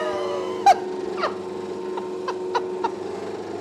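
Bagel-shaping machine running with a steady hum. A short high vocal sound in the first second, then a series of sharp clicks over the next two seconds.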